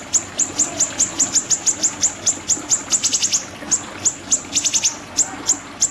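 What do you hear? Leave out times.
Siri-siri songbird calling.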